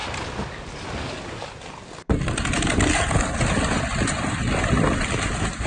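Wind buffeting the microphone over a rushing, flood-swollen river. The sound drops out for a moment about two seconds in, then comes back louder with a heavier low rumble.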